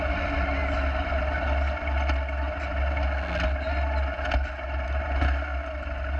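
Motorcycle running steadily at road speed: engine note with a strong, steady low rumble of wind over the bike-mounted camera's microphone.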